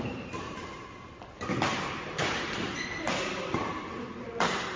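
Badminton rackets striking a shuttlecock in a doubles rally: several sharp cracks about a second apart, echoing in a large hall.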